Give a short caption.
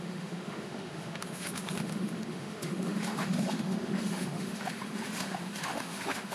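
Shallow creek water running and trickling, with occasional short splashes as a Weimaraner wades through it.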